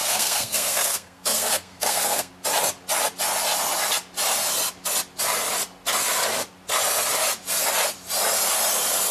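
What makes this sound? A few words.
aerosol spray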